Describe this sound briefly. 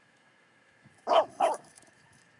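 English bulldog barking.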